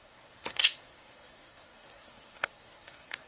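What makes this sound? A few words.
plastic bag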